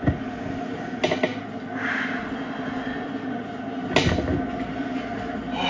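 Stationary exercise bike whirring steadily under pedalling, with a few knocks, the loudest about four seconds in.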